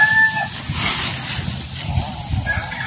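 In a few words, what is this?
rooster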